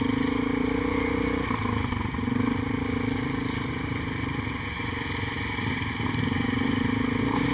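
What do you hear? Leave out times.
ATV engine running under the rider as it climbs and crosses a rutted dirt trail, the engine note rising and falling with the throttle. A few clattering jolts from the machine over bumps.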